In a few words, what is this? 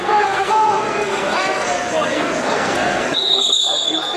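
crowd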